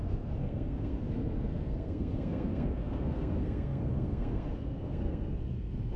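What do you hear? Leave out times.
Passenger train running along the track: a loud, steady rumble of wheels and coach.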